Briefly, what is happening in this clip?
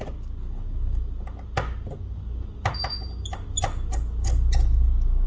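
Small tools clicking and tapping on phone parts during a repair, irregular sharp clicks over a low rumble.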